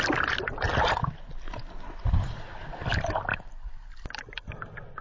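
A rush of bubbles and churning water as a freediver plunges in, loudest for about the first second. After that comes quieter gurgling and water sloshing around the camera at the sea surface, with one louder splash about three seconds in.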